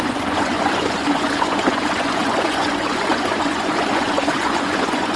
Sound effects > Natural elements and explosions
Forest Stream 2025-11-08 mono
I recorded a little stream in the Bavarian forests when I was on a Geocaching tour again. This sound was recorded in mono mode with the Shure MV88+ Video Kit in the so called "Rückersbacher Schlucht".
creek, stream, brook, field-recording, water, Shure, MV88